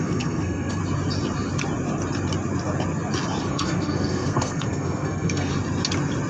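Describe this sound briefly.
Steady low background rumble, with scattered short clicks of a metal spoon against a ceramic plate during eating.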